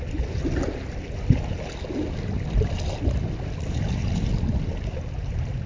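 Small waves lapping and splashing against a rocky lakeshore, scattered soft splashes over wind rumbling on the microphone.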